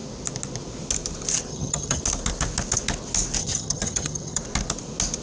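Computer keyboard typing: a run of quick keystrokes, a few scattered clicks at first, then a dense rapid burst from about one and a half seconds in.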